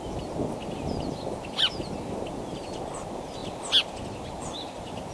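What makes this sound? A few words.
birds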